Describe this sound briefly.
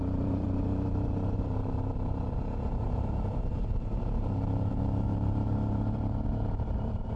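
Motorcycle engine running while riding, over a steady rush of wind and road noise.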